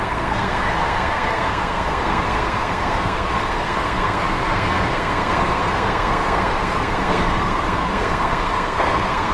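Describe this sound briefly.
JR West 221 series electric train running, heard from on board: steady rolling noise with a steady whine and a few faint clicks.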